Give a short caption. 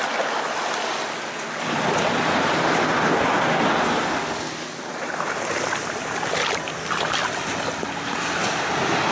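Sea waves breaking and washing in.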